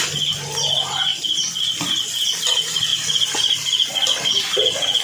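An insect chirping steadily, about three high pulsed chirps a second, with a few light clinks of a metal ladle against a wok as the chicken is stirred.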